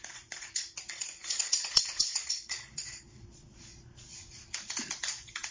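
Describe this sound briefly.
Spray-paint work on a painting board.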